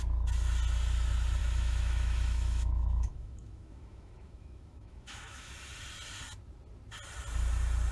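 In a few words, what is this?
airbrush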